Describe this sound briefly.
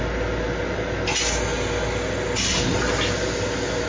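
Steady hum of an M7 railcar's restroom.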